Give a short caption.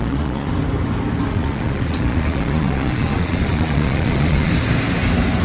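Road traffic running steadily, a low rumble with tyres hissing on the wet pavement.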